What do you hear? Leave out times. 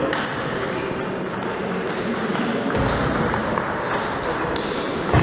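Table tennis rallies: repeated sharp clicks of the ball striking the paddles and the table, with people's voices talking in the background throughout.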